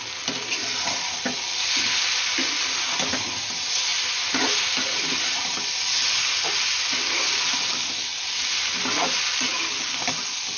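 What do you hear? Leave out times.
Flat beans (shim) frying in a small karai with a steady sizzle, stirred with a metal spatula that clicks and scrapes against the pan now and then.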